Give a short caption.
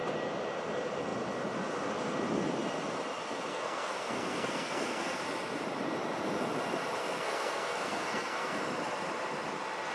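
Four PS-90A turbofan engines of an Ilyushin Il-76TD-90VD freighter running at taxi power. It is a steady jet rumble and hiss, with a faint steady high whine.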